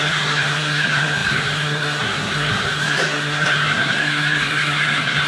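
Steady whirring hum of radio-controlled scale construction models' electric drive motors and gearing, over a constant low drone, with a single faint click about three seconds in.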